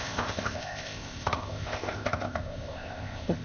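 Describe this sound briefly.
Metal tongs stirring sliced mushrooms through a reducing demi-glace sauce in a stainless steel sauté pan, scraping and clicking against the pan several times over the sauce's steady sizzle.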